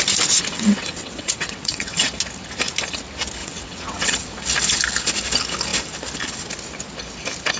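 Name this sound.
paper wrapper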